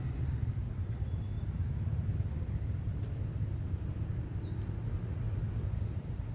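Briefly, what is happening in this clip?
Steady city street traffic noise: a continuous low rumble of passing vehicles.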